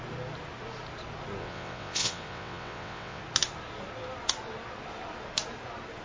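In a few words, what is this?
cordless drill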